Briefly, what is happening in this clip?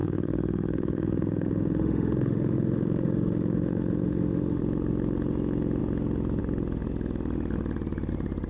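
Triumph Scrambler 900 parallel-twin motorcycle with aftermarket Arrow exhaust, under way.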